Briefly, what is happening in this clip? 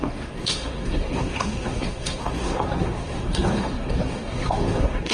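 Close-miked chewing and wet mouth sounds of a person eating sauce-covered king crab meat, with several sharp smacking clicks scattered through.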